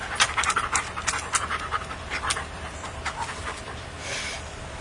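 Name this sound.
dog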